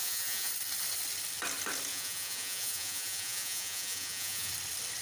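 Sliced potatoes frying in oil and tomato-onion masala in an aluminium pot, a steady sizzle during the bhuna stage before water is added. Two sharp knocks on the pot about one and a half seconds in.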